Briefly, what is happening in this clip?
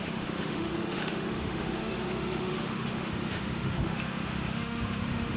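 Outdoor ambience of insects and frogs calling, with a steady high-pitched insect whine.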